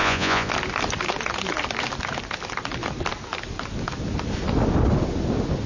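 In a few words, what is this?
applause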